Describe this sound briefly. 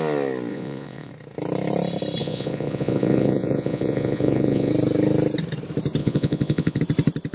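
Honda CB150R's single-cylinder engine running through an aftermarket R9 Mugello slip-on muffler, being revved repeatedly.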